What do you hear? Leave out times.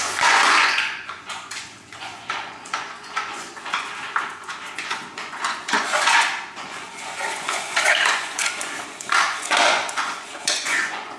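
Irish terriers dragging and nosing plastic treat-puzzle toys across a tile floor: irregular clattering, knocking and scraping of hard plastic pieces on the tiles.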